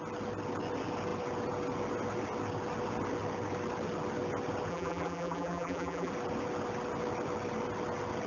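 Steady mechanical hum and hiss with a constant mid-pitched tone, even in level throughout.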